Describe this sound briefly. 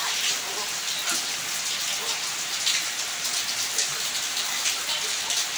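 Heavy rain falling steadily onto waterlogged ground: a dense, even hiss full of sharp individual drop hits.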